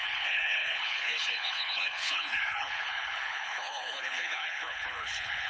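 Audio of a televised NFL highlight played through a phone's small speaker: a broadcast commentator talking over a steady roar of stadium crowd noise.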